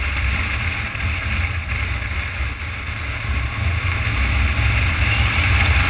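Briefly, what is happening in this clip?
Motorcycle riding along at speed: wind rushing and buffeting over the mounted camera's microphone, with the engine running underneath.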